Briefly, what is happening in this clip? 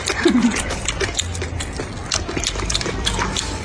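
Close-up eating of thick noodles in a spicy broth: wet mouth clicks and chewing throughout.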